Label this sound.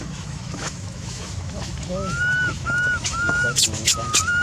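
monkey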